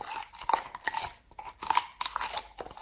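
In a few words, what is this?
slime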